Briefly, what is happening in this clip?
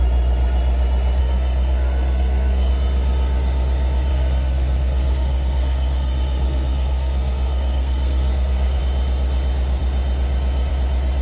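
Diesel-electric freight locomotive engine working under power.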